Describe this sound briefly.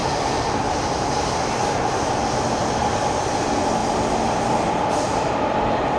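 Kawasaki Heavy Industries C151 metro train running through a tunnel, heard from inside the passenger car: a steady, loud rumble of wheels on rail and running gear.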